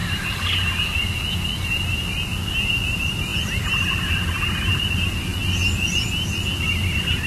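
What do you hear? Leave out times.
Night forest ambience: a steady, high-pitched cricket chorus trilling without a break.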